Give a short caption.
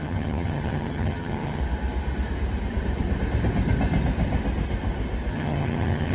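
Coaches of an Indian Railways passenger train behind a WAP7 electric locomotive running through a station, with the wheels clattering along the rails.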